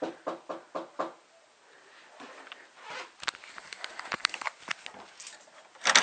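A quick run of five thuds, then scattered light clicks and rustling from a handheld camera being moved about, with a loud brief rustle near the end.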